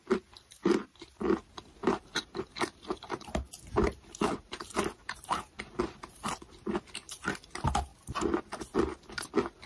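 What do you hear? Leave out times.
Close-miked biting and chewing of a chunk of dry white chalk.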